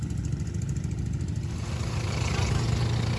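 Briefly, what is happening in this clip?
Low, steady drone of outrigger motorboat engines out on the water.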